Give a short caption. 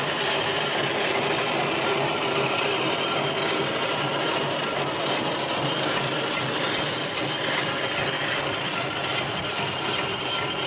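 CS-C barbed wire making machine running, its gears and wire-twisting head making a steady mechanical clatter as it twists line wire and wraps barbs.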